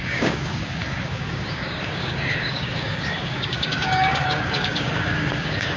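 Birds chirping and calling in short, varied notes, with a quick trill about three and a half seconds in, over a steady low background rumble. A single sharp click sounds about five and a half seconds in.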